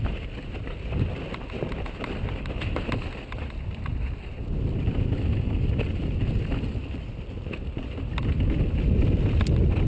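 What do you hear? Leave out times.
Downhill mountain bike clattering over a rocky trail at speed: the tyres rumble while the chain and frame rattle with many sharp clicks and knocks, and wind buffets the microphone.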